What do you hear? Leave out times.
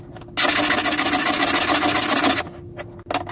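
Scratchy abrasive sanding of a silver and blackwood pencil part, in rapid back-and-forth strokes with short breaks.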